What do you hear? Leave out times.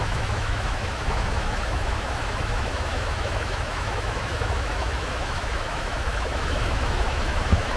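A mountain stream running steadily, a faint, even rush of water.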